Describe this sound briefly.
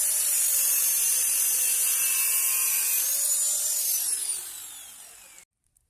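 Electric angle grinder with an abrasive disc grinding the rusted lower edge of a steel bus body panel.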